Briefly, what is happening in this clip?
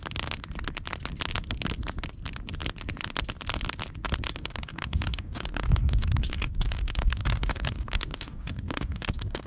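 Bitty Big Q folding metal camp grill clicking and rattling in the hands as its hinged frame and rod grate are unfolded.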